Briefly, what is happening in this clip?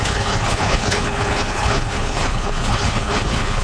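Spec Miata (Mazda MX-5) racing engine heard from inside the stripped, roll-caged cockpit.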